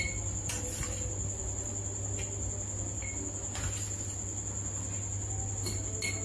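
A steel spoon clinking and scraping against a steel plate and a plastic jar as pickle is scooped into the jar: about a dozen short, sharp clinks, the loudest near the start and about five and a half seconds in, some with a brief metallic ring. Under them runs a steady high-pitched trill and a low hum.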